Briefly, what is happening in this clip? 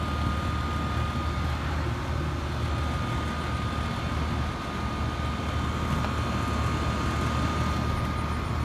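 Steady rainfall hiss over a continuous low drone and a thin steady high whine, with no sudden claps.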